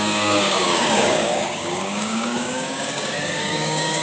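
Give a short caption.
Panasonic MJ-J176P juicer's motor running with a whine.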